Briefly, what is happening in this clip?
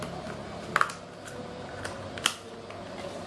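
Clear plastic lids being pressed and snapped onto plastic drink cups: a run of light plastic clicks and crackles.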